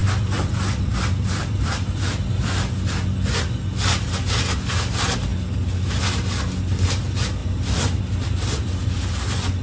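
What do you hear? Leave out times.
Wads of paper towel dabbed and rubbed against rough, freshly stained plaster rock to blot off excess stain.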